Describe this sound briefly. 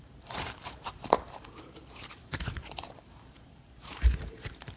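Soft, buttery clay slime kneaded, pressed and stretched by hand, giving a dense run of small pops and crackles in irregular clusters.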